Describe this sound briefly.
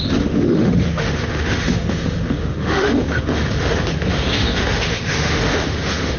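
Zipper on a canvas backpack being pulled back and forth in several short runs, with the rustle of the bag being handled.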